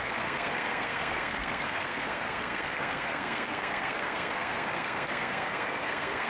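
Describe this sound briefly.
Large audience applauding steadily in one long, unbroken ovation.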